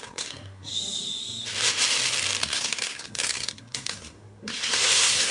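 Plastic pony beads rattling and clattering in a clear plastic bowl as a hand stirs and scoops through them. The rattle eases off briefly twice.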